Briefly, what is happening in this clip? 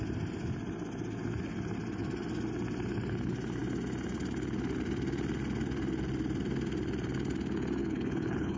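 Eurocopter AS350 B3 Écureuil helicopter running on the ground.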